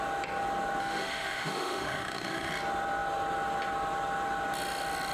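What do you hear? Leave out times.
Wood lathe running with a steady hum while a bowl gouge makes facing cuts across the back of a spinning bocote blank to true it flat: a scraping hiss in three passes, the first the longest.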